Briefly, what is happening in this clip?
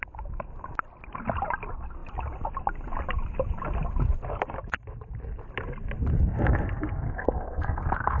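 Rushing waterfall water.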